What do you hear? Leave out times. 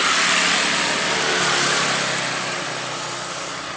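Road traffic passing close by: vehicles, including a truck, go past in two swells of engine and tyre noise.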